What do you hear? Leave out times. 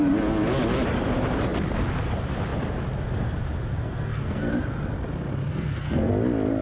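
A racing vehicle's engine revving up and easing off again and again, its pitch wavering quickly, over a steady low rumble.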